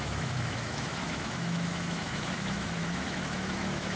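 Shredded potato deep-frying in hot oil in a pan: a steady sizzling hiss, with a low hum underneath.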